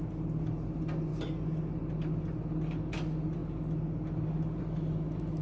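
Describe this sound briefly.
Tow truck's engine idling with a steady low hum while stationary, heard from inside the cab of the truck loaded on its flatbed, with a few faint clicks.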